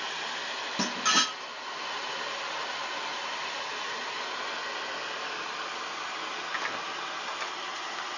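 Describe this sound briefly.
Wooden spoon and metal spatula knocking and scraping against a stainless steel pot as seared lamb chunks go into tomato sauce. The sharp clatters are spread out.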